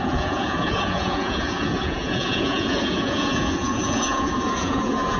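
Passenger airliner's engines running as it passes: a loud, steady rushing noise with a faint whine that slowly drops in pitch.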